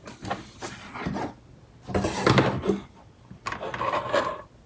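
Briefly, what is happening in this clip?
Handling noises while a light is adjusted.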